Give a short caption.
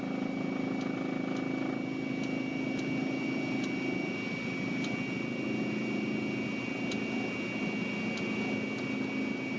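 Cabin noise inside a Eurocopter EC135 twin-turbine helicopter in flight on its descent to land: a steady high whine over a dense low drone.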